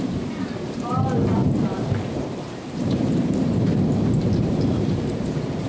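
Thunder rumbling in rolling waves: a swell at the start, another about a second in, and a longer roll from about two and a half seconds in, over a steady hiss of rain.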